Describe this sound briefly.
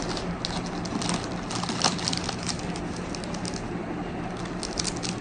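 The plastic-and-foil wrapper of a Nestlé Munch chocolate wafer bar is peeled open by hand. It crinkles and crackles in a string of short, irregular crackles.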